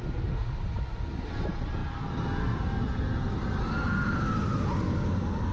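Zamperla motorbike roller coaster train running past on its steel track, a rumble that builds to a peak about three and a half seconds in, with a high wavering tone rising and falling at its loudest.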